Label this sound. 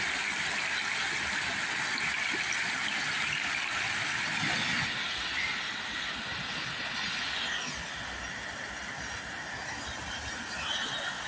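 whitewater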